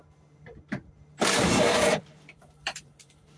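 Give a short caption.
Tools at work on the fuel-tank strap bolts: scattered clicks and metallic knocks.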